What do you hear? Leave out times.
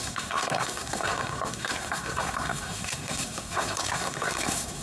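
A reformed chalk block being broken and crumbled by fingers: a dense, irregular run of dry crunches and crackles as chunks snap off and powdery pieces fall.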